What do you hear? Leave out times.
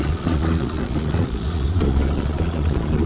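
Wind buffeting the microphone in the open air of a chairlift ride, an uneven low rumble.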